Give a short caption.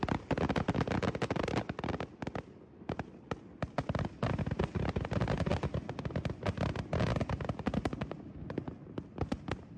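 Aerial fireworks bursting.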